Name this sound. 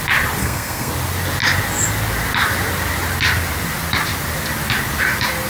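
clicks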